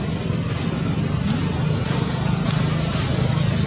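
Steady low rumble of background road traffic, with a couple of faint ticks.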